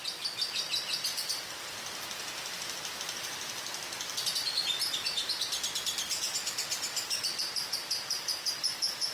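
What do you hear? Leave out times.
Lovebird ngekek.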